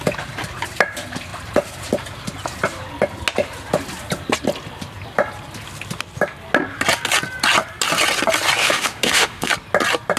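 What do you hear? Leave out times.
Wooden spoon stirring a sauce in an aluminium bowl, scraping and clicking against the metal.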